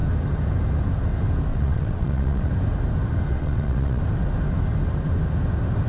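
Steady, loud cockpit noise of an Embraer 190 jet in flight: an even low rush of airflow and engine noise.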